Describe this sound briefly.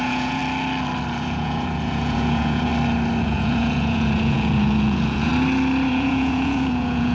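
Lifted four-wheel-drive truck's engine held at high revs as it plows through a deep water-filled mud pit.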